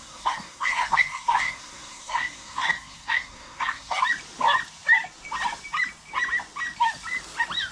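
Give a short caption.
Podenco hounds giving tongue while hunting rabbits.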